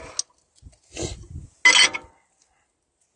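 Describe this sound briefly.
Scattered metallic clinks and scrapes of hand work on a plough's hitch linkage as the adjuster on the link arm is loosened.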